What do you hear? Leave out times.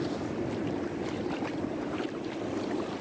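Steady wash of surf breaking on a sandy beach, with wind buffeting the microphone.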